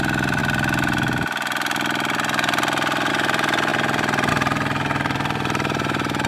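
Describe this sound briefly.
Kubota ZT140 single-cylinder diesel engine of a two-wheel walking tractor running under load as it pulls a loaded rice trailer through deep mud. The engine note changes abruptly a few times between shots.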